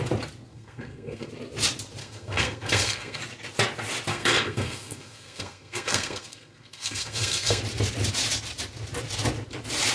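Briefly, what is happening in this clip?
Irregular clatter and knocks of kitchen handling, with dishes and cutlery clinking, some strokes ringing briefly.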